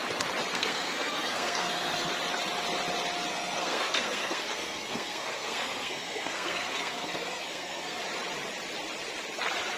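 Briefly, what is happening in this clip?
Shallow rocky stream rushing over stones, a steady wash of water.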